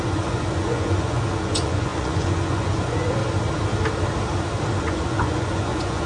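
Steady low mechanical hum, with several light clicks of a spoon knocking against the cooking pot as the food is stirred.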